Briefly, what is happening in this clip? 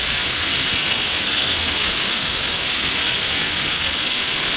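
K'NEX model roller coaster running, its train clattering along the plastic track in a steady hissing rattle.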